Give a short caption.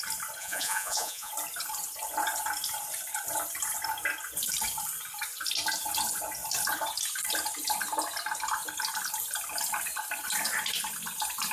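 Kitchen tap running in a thin stream into a stainless steel sink while a small fish is rinsed and cleaned by hand under it, with irregular splashes.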